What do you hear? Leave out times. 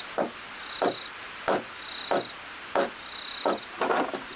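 Wooden mallet striking a timber beam of a log frame again and again, about two dozen blows.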